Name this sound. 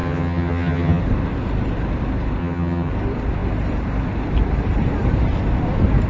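fireworks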